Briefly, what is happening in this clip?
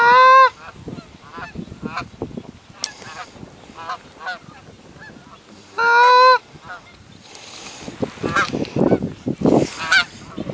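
Canada geese honking.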